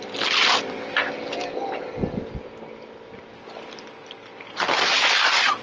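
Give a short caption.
Large sheet of clear, grid-reinforced plastic patterning material crinkling and rustling as it is swung and flipped over. There are three loud bursts.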